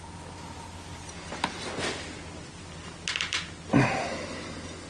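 Metal sword fittings of a wakizashi clicking against each other as the hilt is assembled: a few faint small clicks, then a quick run of sharp metallic clicks about three seconds in and a knock with a brief ring just after.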